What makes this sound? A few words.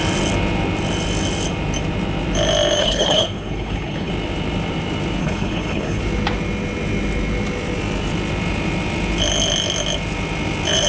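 hacksaw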